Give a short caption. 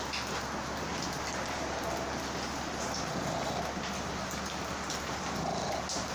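Steady rain falling, with scattered drops tapping and dripping close by.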